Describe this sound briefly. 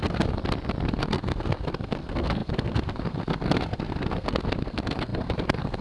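Motorcycle riding at highway speed, about 85 km/h: loud, steady wind rush buffeting the camera's microphone over the bike's engine and road noise.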